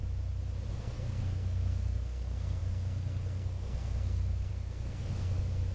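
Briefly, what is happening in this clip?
Wind buffeting the microphone on the open upper deck of a passenger ferry under way: a loud, steady, fluttering low rumble, with the rush of the sea beneath it.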